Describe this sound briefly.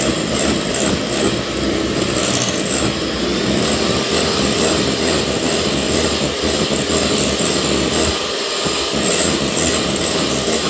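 Hand-held electric mixer running steadily, its beaters whipping egg whites into meringue in a ceramic bowl.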